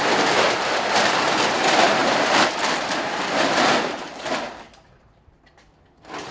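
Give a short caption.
A mass of empty aluminium drink cans rattling and clattering together in a dense, continuous rush.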